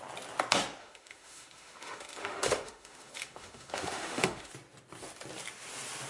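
Cardboard box and its paper packaging being pulled and torn open by hand, rustling and crackling, with a few louder rips spread through.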